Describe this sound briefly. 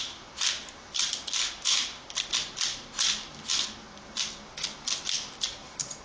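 A 3x3 Rubik's speed cube being scrambled by hand: a quick, irregular run of sharp plastic clicks as the faces are turned.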